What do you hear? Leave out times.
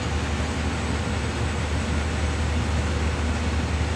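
Diesel locomotive D.4519 running at a steady low hum that slowly grows louder.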